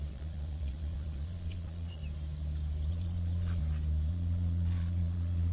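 Low, steady engine hum of a motor vehicle that grows gradually louder, with a few faint scrapes of a plastic spoon in a chili cup.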